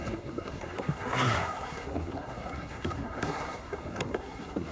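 Water lapping and dripping around a kayak, with wind on the microphone; a louder rush of noise about one and a half seconds in.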